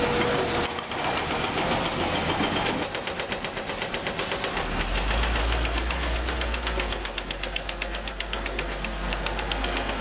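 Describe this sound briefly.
Komatsu PC200-8 Hybrid excavator working: its diesel engine running under load amid the clatter of broken rock against the steel bucket and the dump truck's bed.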